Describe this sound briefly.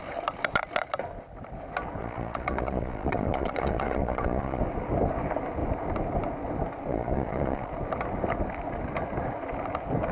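Mountain bike rolling over a dirt singletrack: a steady rumble of tyres on the trail, with rattling from the bike and wind on the microphone.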